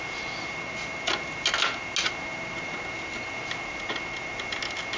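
Small clicks and taps of cooler mounting hardware handled by hand: a non-conductive washer and a standoff being fitted onto a backplate bolt through the motherboard. A cluster of sharper clicks comes between about one and two seconds in, and lighter ticks follow near the end, over a faint steady high-pitched tone.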